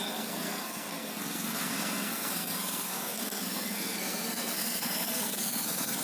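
Small engine running steadily, its low hum growing louder from about four seconds in. A single sharp click sounds just after the start.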